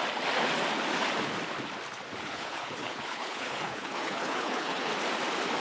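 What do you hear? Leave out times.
Water rushing and splashing along a Pearson 35 sailboat's bow as it sails through choppy water, with wind buffeting the microphone. The sound shifts abruptly a few times.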